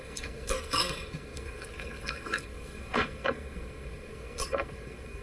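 Spoons and chopsticks clinking against ceramic soup bowls and cups during a meal. The clinks are scattered and light, with the loudest a little past the middle.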